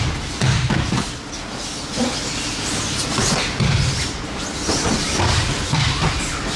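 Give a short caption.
Bodies landing on tatami mats in aikido throws and breakfalls.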